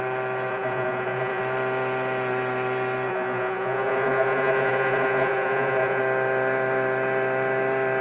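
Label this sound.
outboard motor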